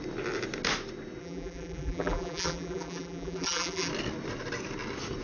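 Hands handling and opening a cardboard phone box: a few sharp taps and knocks, the loudest about a second in, and a short scraping rustle a little after the middle, over a steady low hum.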